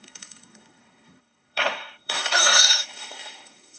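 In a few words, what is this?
ice in glass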